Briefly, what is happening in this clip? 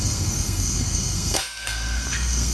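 A single shot from a Hatsan Nova QE .25 calibre PCP air rifle, its barrel shrouded with a sound moderator.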